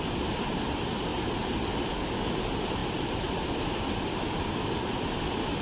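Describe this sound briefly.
Steady rush of water from a large, high waterfall in heavy flow, plunging over a wide rock ledge into a gorge.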